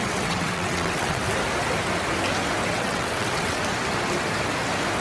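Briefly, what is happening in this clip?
Heavy rain pouring down onto a flooded street: a steady, dense hiss.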